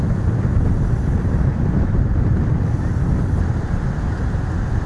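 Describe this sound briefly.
Steady rushing wind noise on the microphone of a camera moving alongside a pack of road cyclists, with a low road and vehicle rumble under it.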